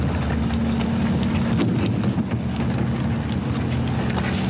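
A steady low engine drone with wind buffeting the microphone and a few light clicks.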